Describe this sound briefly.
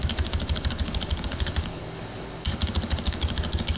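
Fast, quiet typing on a mechanical keyboard fitted with Boba U4 silent tactile switches on an aluminium plate with ABS keycaps, giving muted keystrokes.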